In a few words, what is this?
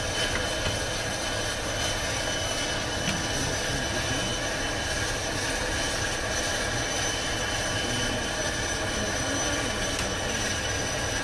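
turboprop engine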